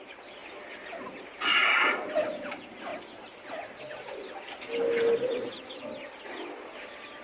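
Grey francolin giving a single short call about two seconds in. A fainter low note follows around five seconds, and the rest is quiet.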